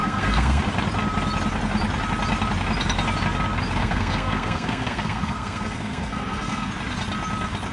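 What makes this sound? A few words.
reversing alarm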